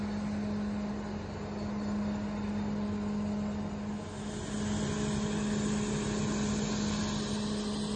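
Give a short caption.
TYMCO 600 regenerative-air street sweeper working: a steady loud drone of the truck and blower with a held whine, over the hiss and scrape of the spinning gutter broom.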